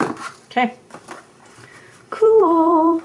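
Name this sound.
wire cutters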